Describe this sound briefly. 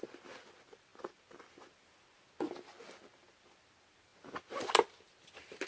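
Canvas gas mask carrier bags handled and shifted by hand, rustling, with a few sharp clicks and knocks.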